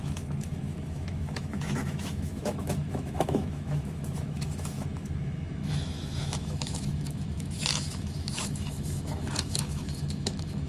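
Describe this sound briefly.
Paper being folded and creased by hand: irregular short rustles, scrapes and crinkles over a steady low hum.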